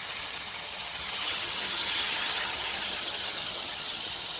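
Soy-based cornstarch slurry poured into a hot wok of stir-fried beef and peppers, sizzling and hissing. The hiss swells about one and a half seconds in and holds steady, with a short knock near the end.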